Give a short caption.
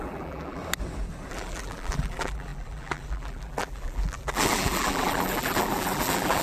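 Katan Camellia Flower Mini ground-spinner firework.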